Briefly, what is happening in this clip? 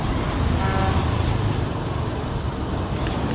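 Steady street traffic rumble.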